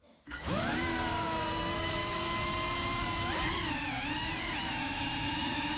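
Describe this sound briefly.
GEPRC Cinelog 35 cinewhoop's brushless motors and ducted 3.5-inch propellers whining, the pitch rising and falling with the throttle.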